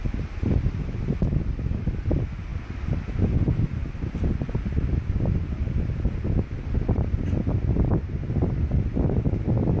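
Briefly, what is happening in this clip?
Irregular low rumbling buffets of air on the camera microphone, coming in uneven gusts throughout.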